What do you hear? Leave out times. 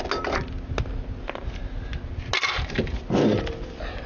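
Lug nuts being spun off a trailer wheel's studs by wrench and by gloved hand, with a run of light metallic clinks and clicks as they come free and are set down.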